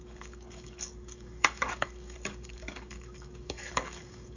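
Metal spoon scooping soaked bread and French toast mix from a bowl and dropping it into a cast iron skillet: a few sharp clinks and scrapes of the spoon, the loudest about one and a half seconds in, over a faint steady hum.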